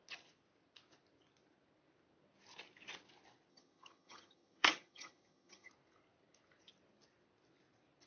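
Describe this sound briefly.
Orange slime being squished, kneaded and stretched by hand, giving scattered faint crackles, clicks and small pops.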